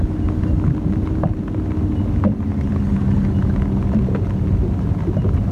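Wind rumbling against the microphone, with scattered raindrop ticks over a steady low hum.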